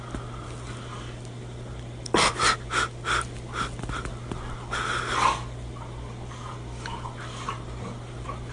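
A dog snorting and wheezing as it wriggles on its back on carpet: a quick run of about six short snorts that fade, a couple of seconds in, then a longer wheezy breath about five seconds in.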